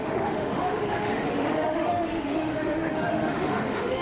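Steady babble of many overlapping voices: diners chattering together in a busy restaurant dining room.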